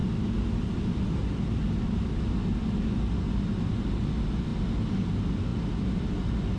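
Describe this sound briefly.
Airliner cabin noise while taxiing.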